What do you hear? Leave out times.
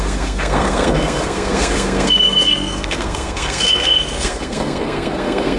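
Chairlift running through its top terminal: a steady low mechanical rumble.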